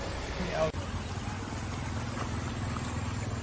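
A motor vehicle's engine idling as a steady, evenly pulsing low rumble, with the sound breaking off sharply about half a second in.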